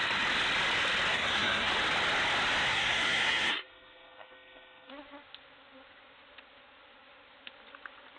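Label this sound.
reciprocating saw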